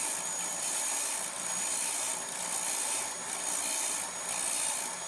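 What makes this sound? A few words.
chop saw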